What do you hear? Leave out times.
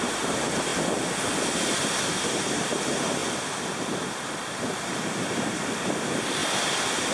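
Sea surf breaking on a sandy beach, with strong wind blowing over the microphone.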